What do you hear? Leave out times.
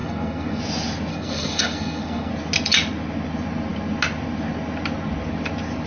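Plastic top cover of a 12 V 7 Ah sealed lead-acid battery being handled and fitted back over the rubber cell caps.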